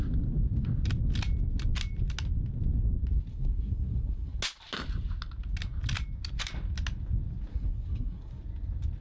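Gunshots on a shooting range: a string of sharp cracks at irregular intervals, the loudest about halfway through, over a steady low rumble of wind buffeting the microphone.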